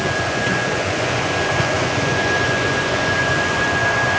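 Steady background noise, an even hiss with a low rumble, with a thin high-pitched whine over it that is strongest in the second half.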